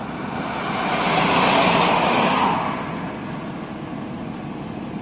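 A pickup truck towing an empty flatbed trailer drives past on the road: tyre and road noise swells to a peak about one and a half seconds in and then fades.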